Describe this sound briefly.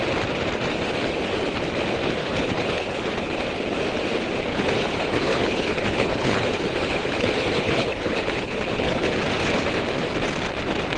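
Steady wind rush buffeting an action camera's microphone as a road bike rides at around 30 mph in a racing group.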